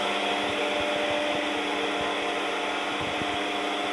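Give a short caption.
Tormach 1100 CNC mill running a profiling cut in sheet metal, with the spindle giving a steady whine and hum over the hiss of flood coolant spraying inside the enclosure.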